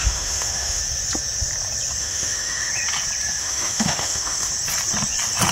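A steady high-pitched insect chorus, with faint scattered rustling and light taps underneath.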